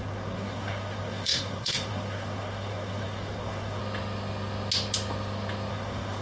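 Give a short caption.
Ratcheting ferrule crimping tool clicking as wire-end ferrules are crimped onto wires.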